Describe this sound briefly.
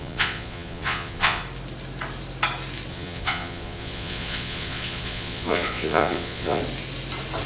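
Shiitake mushroom caps searing in a hot skillet with a steady sizzle, broken by frequent sharp taps and clicks as they are picked up and turned over one by one.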